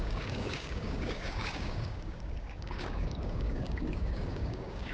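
Wind buffeting the microphone, with lake water lapping and splashing in the shallows around wading legs.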